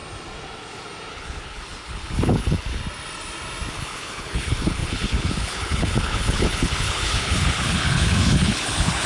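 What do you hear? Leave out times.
Turbine engine of a large RC model Eurofighter Typhoon jet flying past.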